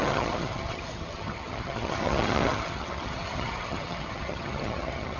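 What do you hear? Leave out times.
Small waves breaking and washing up a sandy beach.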